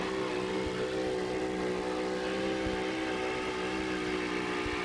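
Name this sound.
pulling truck engine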